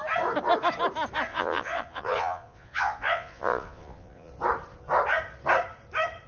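Dogs barking and yapping in play: a quick string of short barks, then single barks about twice a second.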